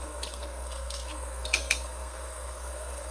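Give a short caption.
Several sharp metallic clicks and taps in small clusters as a hex key works the mold claws of an APSX-PIM desktop injection molding machine.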